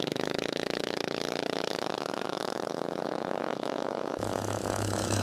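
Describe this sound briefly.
Honda GX340 single-cylinder four-stroke engine on a mini bike running and revving as the bike is ridden, its pitch rising and falling with the throttle. The sound changes abruptly several times where separate clips are cut together.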